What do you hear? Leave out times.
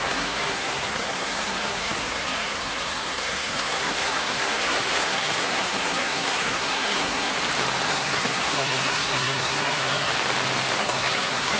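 Steady rain falling, a continuous hiss with a fine patter of drops on surfaces.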